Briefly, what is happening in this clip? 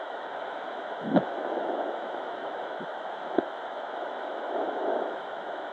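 Handheld fetal Doppler's speaker giving a steady hiss, with a few irregular swells of whooshing and several sharp clicks as the probe searches. No fetal heartbeat is picked up.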